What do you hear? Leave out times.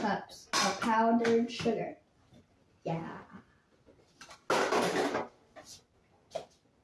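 A spoon knocking and scraping against a mixing bowl as powdered sugar is scooped in and stirred into butter by hand, in short irregular clicks and clunks.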